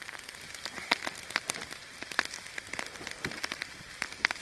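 Sausage and potato breakfast hash sizzling on a propane-fired steel discada: a steady frying hiss with many scattered sharp pops and crackles.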